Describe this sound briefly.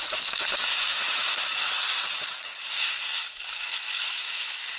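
Skis hissing and scraping over packed snow on a downhill run, swelling and fading with each turn.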